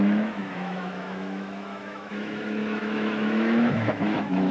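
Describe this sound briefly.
Truck engine revving as the truck accelerates.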